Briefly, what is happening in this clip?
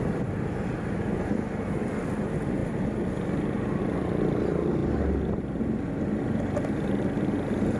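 Motorcycle engine running steadily while riding, heard from the rider's own bike together with road and wind noise. Other motorcycles and cars in traffic around it add to the sound.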